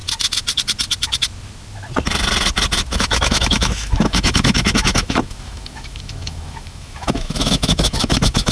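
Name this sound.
wire brush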